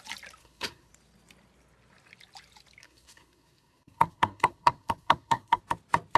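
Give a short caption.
Hands sloshing bean sprouts in a bowl of water.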